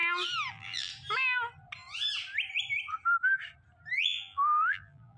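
Indian ringneck parakeet squawking and chattering, then giving a string of short calls and rising whistles.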